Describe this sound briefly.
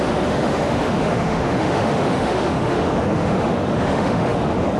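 Strong wind blowing across the nest-cam microphone: a steady low rush of wind noise with no let-up.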